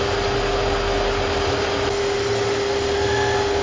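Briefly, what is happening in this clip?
Sander thicknesser with its dust extraction running at a steady whine while an undressed ash bow laminate on a tapered sledge is fed slowly under the sanding drum.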